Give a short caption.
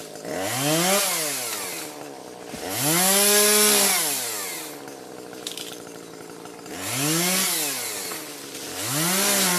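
Chainsaw revving up and dropping back to idle over and over, with several longer stretches held at full throttle while cutting through small trees.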